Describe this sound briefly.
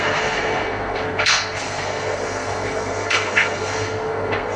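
A few sharp metallic clicks and taps from hand tools doing up bolts on a roof rack's mounting rail, over a steady workshop hum.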